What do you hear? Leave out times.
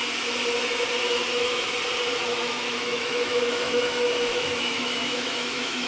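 A steady mechanical hum from a running motor, with a faint high whine over it.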